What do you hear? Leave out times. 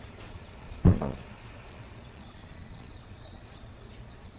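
A few knocks and thumps of a sliding window or door being handled.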